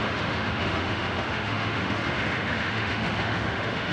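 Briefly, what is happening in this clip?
Freight train's tank cars rolling past on the rails, a steady noise of wheels on track with a low hum underneath.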